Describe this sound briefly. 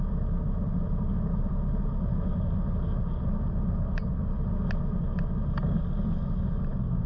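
Off-road vehicle engine running steadily under way on a trail, a loud low rumble heard close up.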